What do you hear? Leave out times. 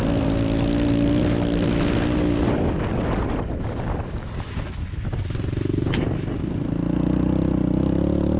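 Pit bike engine running under steady throttle while riding on a dirt road, with a rush of wind and gravel noise.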